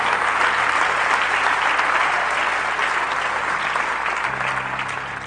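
Church congregation applauding, a steady clapping that dies away over the last second or so.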